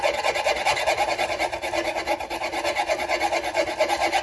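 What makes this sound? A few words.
metal file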